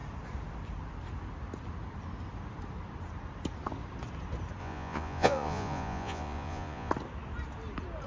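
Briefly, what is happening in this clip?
Tennis ball rally on a hard court.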